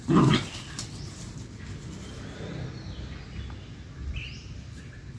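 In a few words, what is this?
dog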